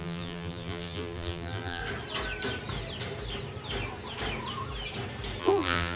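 Chickens clucking and peeping: a steady run of short, high, falling chirps about three a second, with one louder call near the end.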